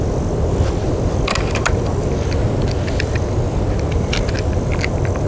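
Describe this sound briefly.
A few light clicks of loading and handling the Hatsan Flash Pup PCP air rifle and its rotary pellet magazine.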